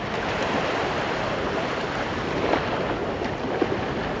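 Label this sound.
waves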